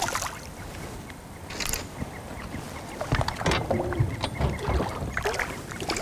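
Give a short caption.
A small hooked fish splashing and thrashing at the water surface beside the boat as it is played in on a fly rod, with water slapping and a few sharp knocks.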